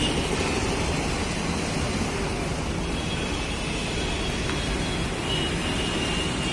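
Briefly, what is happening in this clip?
Steady road traffic at a busy junction: cars and trucks running past.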